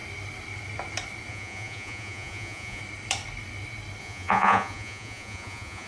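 A metal spoon clinking against a steel plate and a glass bowl while dhokla batter is spooned out: a couple of light taps about a second in, another in the middle, and a louder cluster of clinks about four and a half seconds in, over a faint steady hum.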